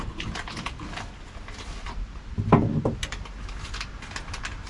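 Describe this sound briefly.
Scattered clicks and knocks of hardtop mounting parts being handled and fitted.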